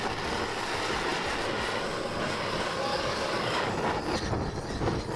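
Butane canister blowtorch lit near the start, then burning with a steady hissing roar as its flame heats a rubber subframe bushing to melt it out.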